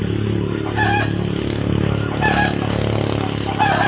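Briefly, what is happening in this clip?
Chickens clucking.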